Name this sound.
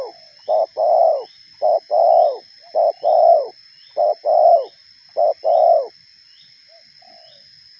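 dove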